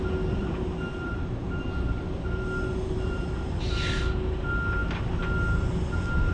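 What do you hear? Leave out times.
Semi truck reversing with its backup alarm beeping steadily over the low rumble of the diesel engine.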